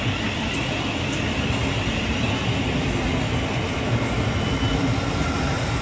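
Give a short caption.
Electric multiple-unit passenger train running along the platform.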